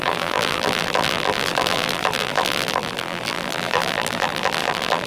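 A steel cleaver chopping braised pork and pig ears on a wooden chopping board, in quick regular chops of about three a second, growing more uneven near the end, over steady background noise.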